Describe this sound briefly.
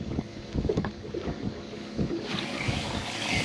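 A boat's livewell being opened.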